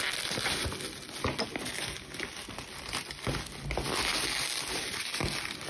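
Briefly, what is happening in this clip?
Bubble wrap being handled and pulled open around a package, crinkling and crackling with scattered sharp clicks.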